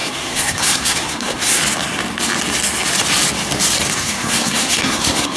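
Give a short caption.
An old gear gaiter's material being crumpled and pulled off its plastic frame by hand: irregular rustling and crinkling with many small clicks and snaps of plastic.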